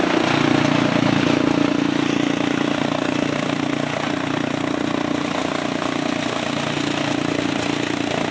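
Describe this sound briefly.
Engine-driven chaff cutter with a blower running steadily while green maize stalks are fed in, chopped and blown out through its delivery pipe.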